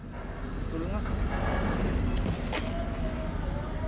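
Wind buffeting the microphone, a low rumble that builds up over the first second, with two sharp clicks about two and a half seconds in.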